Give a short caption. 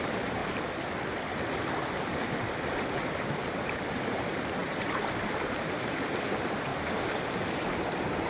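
Shallow river rapids rushing steadily over rocks, with the white water churning right beside the microphone.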